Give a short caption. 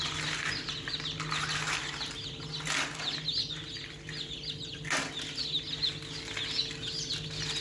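A crowd of newly hatched chicks peeping without pause. A steady low hum sits underneath, and scattered sharp knocks and rustles come from the eggshells, eggs and chicks being handled in the hatching crate.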